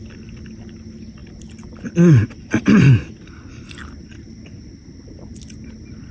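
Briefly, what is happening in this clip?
A man chewing a mouthful of burger with his mouth closed, with faint wet mouth clicks.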